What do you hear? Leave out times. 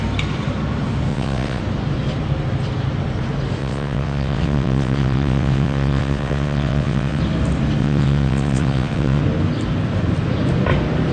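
City street traffic: a steady low rumble of car engines and tyres.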